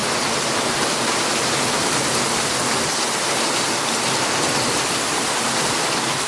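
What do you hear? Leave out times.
Heavy rain falling steadily and splashing on wet paving.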